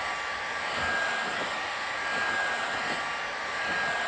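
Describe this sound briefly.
Electric Makita heat gun blowing hot air.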